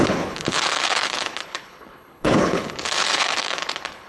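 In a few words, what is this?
fireworks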